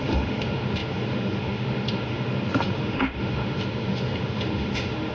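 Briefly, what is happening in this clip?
Eating crispy fried lumpia and rice by hand: small clicks and taps of fingers and food on a plate, with a few louder sudden sounds.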